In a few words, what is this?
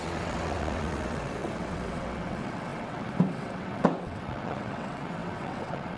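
coconut chopping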